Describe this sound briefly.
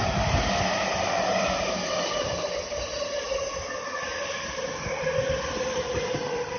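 JR East E231 series electric commuter train running past close by.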